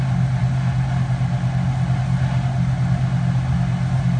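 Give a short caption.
A steady low mechanical hum, like a motor running.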